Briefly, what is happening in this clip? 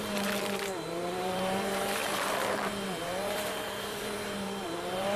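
Bissell PowerForce upright vacuum cleaner running on carpet.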